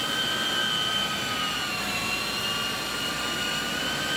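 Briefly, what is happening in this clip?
Rotovac rotary carpet extraction tool drawing suction from a truck-mounted hot water extraction machine across wet carpet. It makes a steady whistling whine of several high tones over a rushing hiss.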